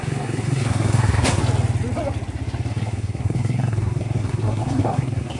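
Single-cylinder diesel engine of a trolley-mounted generator set running steadily, with a fast even low pulse. A single sharp click is heard about a second in.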